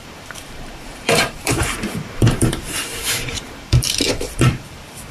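Hands handling cross-stitch materials and thread: about half a dozen light, sharp clicks and taps, with brief rustling between them.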